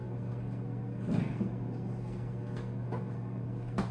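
Refrigerator door being opened: a soft knock and a few light clicks, then a sharper click near the end, over a steady low hum.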